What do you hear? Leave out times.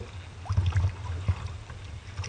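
Choppy water slapping and splashing against a kayak's hull as it is paddled, with a few louder slaps. Wind rumbles on the microphone throughout.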